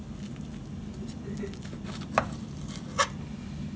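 A knife cutting through a soft glazed cake in a metal baking pan, with three sharp clicks in the second half as the blade knocks the pan, and a louder rush of noise near the end.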